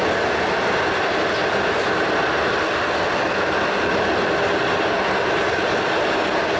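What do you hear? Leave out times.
A passenger train running at speed, heard from inside the carriage: a loud, steady noise of wheels on rails.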